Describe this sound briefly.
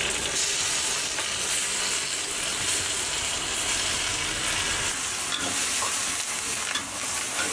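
Food sizzling and frying in a hot wok over a high gas flame, with a metal ladle stirring and scraping against the wok in scattered clicks.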